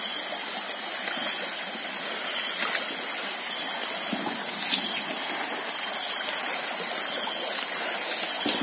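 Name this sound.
ambient noise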